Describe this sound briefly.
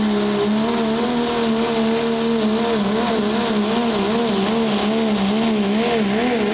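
Diesel pulling engines under full load. A Dodge pickup's diesel holds a steady note.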